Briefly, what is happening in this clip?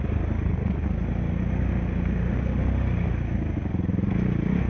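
Suzuki RMX450Z single-cylinder four-stroke dirt bike engine running under load on a trail, revving up and down with the throttle.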